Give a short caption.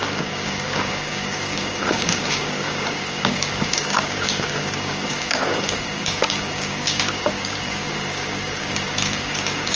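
Small scissors snipping and trimming a thin strip, giving irregular sharp clicks as the blades close, scattered with pauses between them.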